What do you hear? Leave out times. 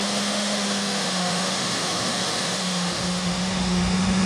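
Light limited super stock pulling tractor's turbocharged diesel engine running flat out under load through a pull. The pitch holds high and wavers.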